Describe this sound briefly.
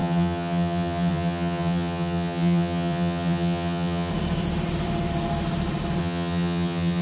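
Engine-driven double air compressor for sandblasting running steadily.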